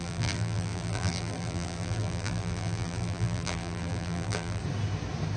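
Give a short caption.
A steel spoon stirring and scraping besan-coated chopped green chillies in a frying pan.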